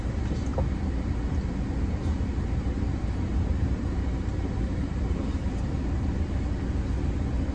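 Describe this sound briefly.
Car cabin road noise.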